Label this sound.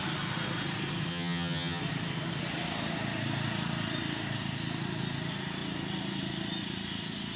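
vehicle engine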